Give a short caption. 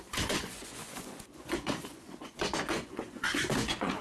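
Two people scuffling and wrestling on and beside an examination couch: irregular bumps, thumps and rustling, with some short vocal noises.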